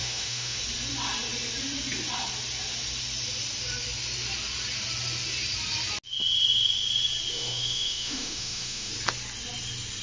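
Steady cooking hiss from an aluminium pot of moringa leaves wilting over the stove's heat. There is a short break just after the middle, then a brief high steady tone.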